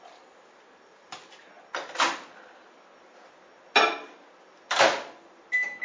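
A few loud clunks and knocks of kitchen handling. Near the end comes a quick run of microwave keypad beeps, and the microwave oven starts running with a low hum.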